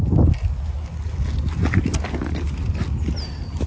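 Road bike's 32c tyres rolling over a cracked, weedy old concrete sidewalk: a steady low rumble with scattered clicks and knocks, the loudest about half a second in. A short high falling whistle sounds near the end.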